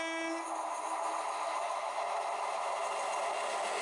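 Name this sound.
train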